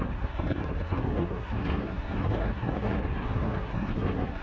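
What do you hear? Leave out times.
Wind buffeting a bike-mounted action camera's microphone at about 30 mph, a steady loud rush heaviest in the low end, with tyre and road noise from the road bike mixed in and a faint steady high whine underneath.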